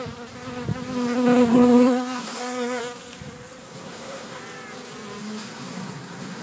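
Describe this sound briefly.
Honeybees buzzing around a beehive.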